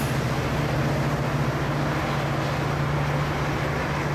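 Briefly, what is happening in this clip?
Caltrain diesel locomotive running loud, with a steady low drone from its engine as it goes down the track. After a cut, a Caltrain passenger train comes into a station and runs past.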